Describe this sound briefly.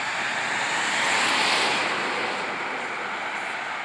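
Interstate traffic passing below.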